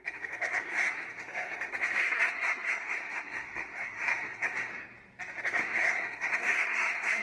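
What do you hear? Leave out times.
A hand-blown duck call imitating a mallard hen.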